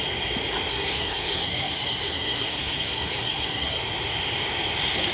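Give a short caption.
Steady high-pitched chorus of night insects over a low background hiss.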